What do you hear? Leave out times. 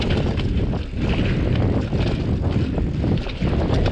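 Wind rushing over an action camera's microphone, with tyre and drivetrain noise from a hardtail cross-country mountain bike riding fast down a dirt trail. Frequent knocks come from the bike jolting over bumps.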